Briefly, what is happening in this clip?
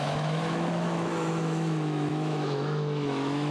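Lifted diesel mud truck's engine revving hard as the truck churns through a mud pit.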